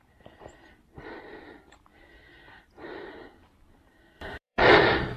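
A walker breathing while climbing uphill, faint breaths coming about once a second, with a few small clicks. Near the end a sudden, much louder rush of noise starts.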